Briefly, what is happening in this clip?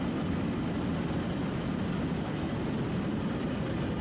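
Freight wagons of a long mixed freight train rolling past close by: a steady heavy rumble with wheels clattering over the rail joints.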